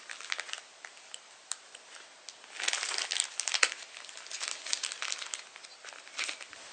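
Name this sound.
packaging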